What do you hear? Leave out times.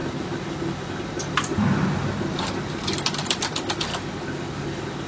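Scattered keyboard and mouse clicks.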